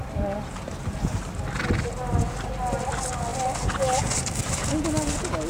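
Horse cantering on grass turf, its hoofbeats coming as irregular low knocks, with distant voices in the background.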